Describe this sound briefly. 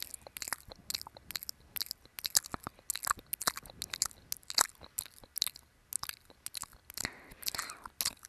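Close-miked ASMR mouth sounds.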